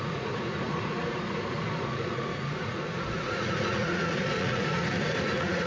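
Monoprice Mini Delta 3D printer running a print: its stepper motors sing in quickly shifting tones over a steady whir, growing louder about four seconds in.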